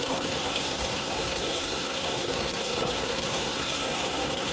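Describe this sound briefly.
Doll 320/5 toy vertical steam engine running steadily, driving a small toy dredger through a string belt.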